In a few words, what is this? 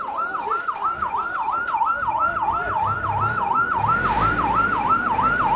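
siren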